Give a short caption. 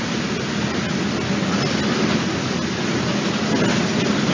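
Cabin noise of an RTS city transit bus under way.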